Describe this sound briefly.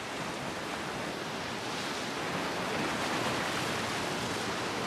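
Surf and fast, rough inlet water washing against rocks.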